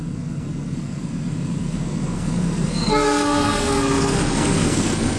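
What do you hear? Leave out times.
Gajayana express passenger train passing at speed. The diesel locomotive's horn gives a long blast.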